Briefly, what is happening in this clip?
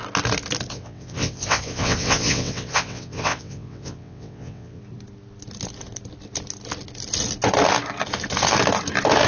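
Small steel balls clattering and clicking against each other and a plastic basket as a clump is pulled off a strong neodymium magnet and spread by hand. The clatter comes in several short loud bursts.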